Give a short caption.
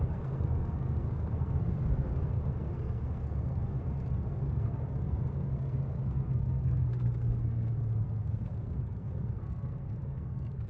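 1935 Rolls-Royce 20/25's straight-six engine running on the move, heard from inside the cabin as a steady low drone mixed with road noise.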